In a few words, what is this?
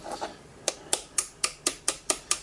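hammer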